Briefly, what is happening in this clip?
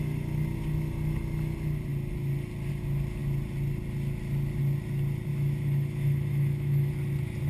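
Motorboat engine running at low revs.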